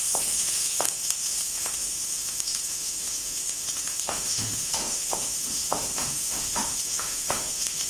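Garlic, ginger, shallots, green chillies and curry leaves sautéing in coconut oil with a steady, quiet sizzle, while a wooden spatula stirs them round a coated frying pan, giving irregular light taps and scrapes.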